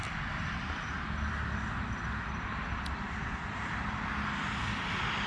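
Steady outdoor background noise: a low rumble under an even hiss, with two faint clicks, one just after the start and one about three seconds in.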